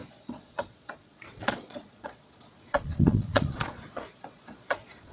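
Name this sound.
pipe handling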